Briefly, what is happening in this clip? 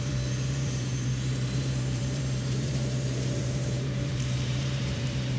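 Sany SY50U mini excavator's diesel engine and Mongo hydraulic flail mulcher running at a steady drone.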